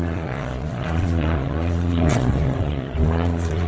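A steady low motor hum that does not change in pitch, with one short tap a little past halfway.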